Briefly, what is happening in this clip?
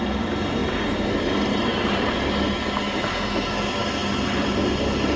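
Isuzu D-Max engine running under load while its wheels spin in place on a loose dirt track, a steady noisy drone with grinding from the tyres. The truck has lost traction because the diff is unlocked.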